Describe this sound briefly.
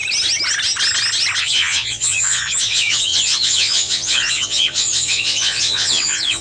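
Dense, unbroken chatter of many small birds: rapid high chirps and squeaky calls overlapping, with a few brief breaks. It is a bird-lure call (suara pikat) meant to draw forest birds in.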